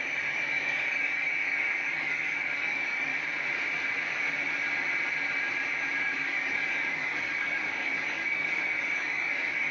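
Flat scourer-making machine running steadily: a loud, unbroken mechanical din with a constant high whine.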